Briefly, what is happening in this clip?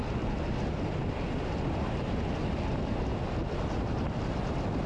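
Steady low rumble of road and wind noise from a car cruising at speed, with no change in level throughout.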